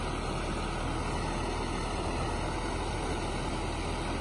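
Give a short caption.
Sugarcane harvester's engine running steadily at a constant pitch while the machine works through standing cane, a low hum under an even wash of mechanical noise.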